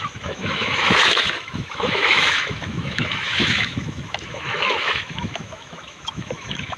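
A hand slapping and sweeping the surface of waist-deep seawater, about five splashes roughly a second apart, with wind rumbling on the microphone.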